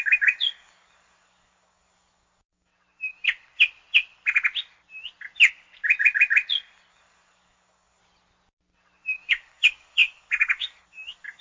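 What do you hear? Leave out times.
Bird chirping.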